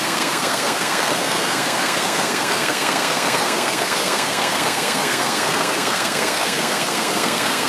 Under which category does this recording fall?
Soundscapes > Nature